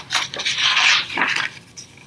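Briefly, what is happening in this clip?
A page of a large picture book being turned by hand.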